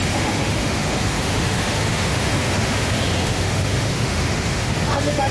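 Steady rushing noise of a flooding river in full spate, its fast, muddy water running high under a bridge.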